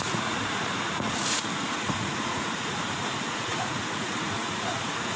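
Spatula stirring and scraping sauce in a stainless steel wok, with a few sharp clicks of the spatula against the pan over a steady hiss.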